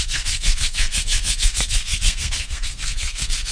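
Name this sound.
hands rubbing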